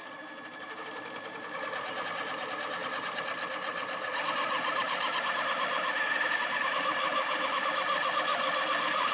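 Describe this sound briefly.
Traxxas TRX4 Sport RC crawler's electric motor and geartrain whining steadily as it climbs a steep wooden ramp.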